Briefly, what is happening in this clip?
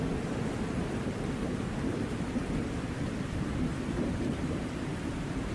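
Steady rain falling.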